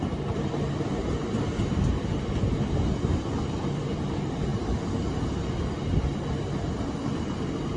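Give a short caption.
Train running close by.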